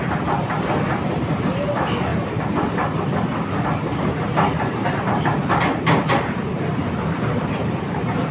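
Commercial kitchen din: a steady rushing noise with scattered clatters and knocks of utensils, a few bunched together past the middle.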